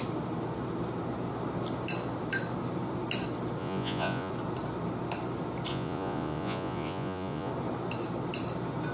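Metal fork clinking against a ceramic bowl while food is picked up, about eight light clinks with a short ring, the loudest near the end, over a steady low room hum.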